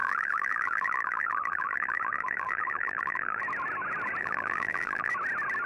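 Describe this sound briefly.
MFSK digital-mode data signal from a shortwave broadcast, heard through the receiver's audio: a steady warble of rapidly hopping tones packed between about 1 and 2 kHz, carrying text that Fldigi is decoding.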